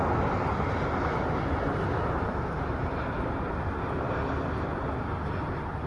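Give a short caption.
Jet airliner engine noise.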